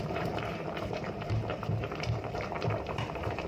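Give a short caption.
Broth boiling in a stainless steel pot.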